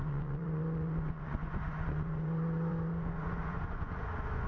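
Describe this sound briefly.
Audi TT 3.2 V6 engine and exhaust pulling while driving, with steady road and wind noise.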